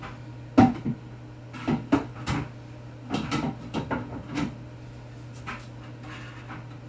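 A series of short knocks and clatters from things being handled and set down, the loudest about half a second in and a quick cluster around the middle, over a steady low hum.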